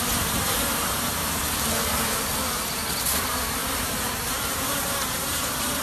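Honey bees buzzing as they fly in and out of a hive entrance: a faint, steady hum.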